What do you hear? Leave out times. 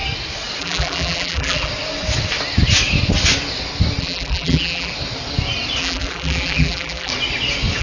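Outdoor ambience of many small birds chirping over a steady high-pitched insect drone, with a few low bumps and clicks.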